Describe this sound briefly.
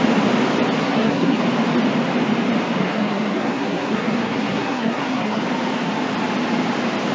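Commuter electric trains running at a station platform, a steady hum of motors and wheels.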